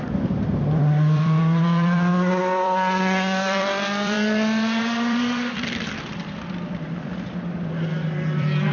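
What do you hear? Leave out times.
Racing engines at speed on a circuit, among them the Vanwall Vandervell hypercar's Gibson V8. The pitch climbs as the cars accelerate and drops back as they pass and lift off.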